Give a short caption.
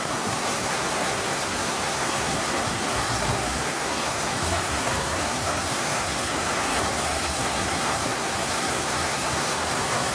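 Cascade fountain's vertical and arching water jets splashing down into the basin: a steady rush of falling water.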